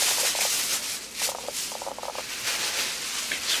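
Thin plastic grocery bags rustling and crinkling as they are handled, a crackly rustle throughout.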